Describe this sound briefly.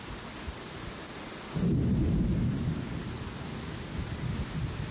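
Heavy thunderstorm rain falling steadily, with several low rumbles of thunder.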